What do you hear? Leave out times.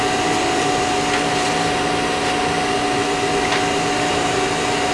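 CR-8 printer converted to a laser engraver, running a 2.5 W laser module as it burns into wood: a steady hum of the module's cooling fan and the stepper motors moving the head, with several constant tones.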